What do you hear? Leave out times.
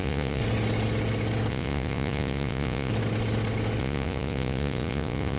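A floatplane's piston engine and propeller droning steadily in flight, heard from inside the cabin.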